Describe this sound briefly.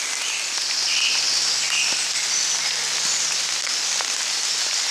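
Light rain in woodland: a faint, even patter with scattered single drops ticking.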